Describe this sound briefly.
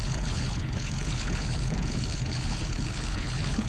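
Fishing boat's engine running steadily at low speed: a constant low drone.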